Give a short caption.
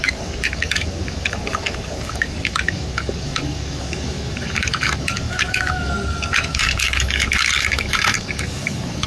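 Light clicks and taps of plastic toy vehicles being handled, scattered irregularly.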